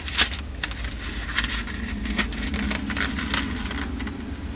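An eyeshadow palette and its packaging being handled and opened: a run of small, irregular clicks and rustles, with a faint low hum in the middle.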